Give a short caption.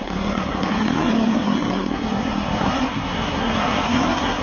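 KTM dirt bike engine running under way on a loose sandy trail, the revs rising and falling with the throttle.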